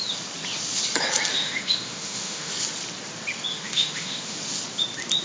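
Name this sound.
birds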